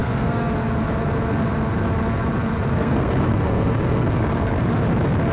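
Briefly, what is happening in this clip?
Quadcopter drone's electric motors and propellers running with a steady hum and rush, heard through the drone's own onboard camera.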